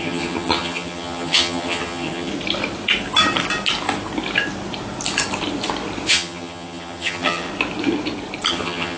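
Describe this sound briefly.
A person eating catfish head from pepper soup with their fingers: chewing, lip smacks and finger-sucking, heard as irregular sharp wet clicks and smacks, a few of them louder.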